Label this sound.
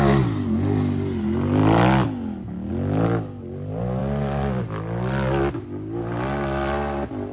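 UTV engine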